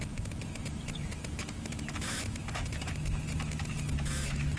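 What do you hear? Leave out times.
Keys of a computer keyboard being pressed in irregular clicks, over a steady low hum.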